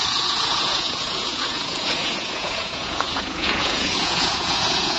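Maruti Suzuki Swift hatchback driving past on a dirt ground: a steady, even rushing hiss of tyres on loose dirt mixed with wind, with no clear engine note.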